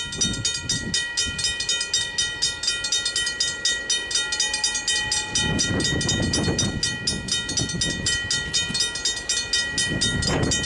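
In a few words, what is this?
crossing bell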